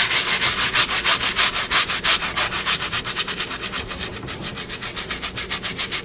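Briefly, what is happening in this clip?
Toothbrush bristles scrubbing the foamy fabric of a vehicle armrest in rapid, even back-and-forth strokes, working dirt out of the upholstery with cleaner.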